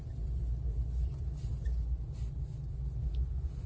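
A car driving slowly: a steady low rumble of engine and tyres.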